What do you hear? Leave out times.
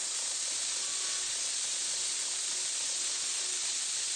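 N-gauge KATO E4 Series Shinkansen model train running on layout track: a steady, loud hissing rush of wheels on rail.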